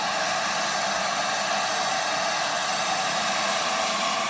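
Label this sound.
steam locomotive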